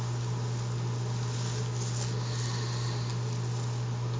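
Whirlpool gas oven running with its bake burner newly lit by a glowing igniter: a steady low hum.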